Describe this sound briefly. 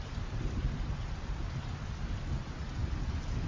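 Steady heavy rain with rolling thunder.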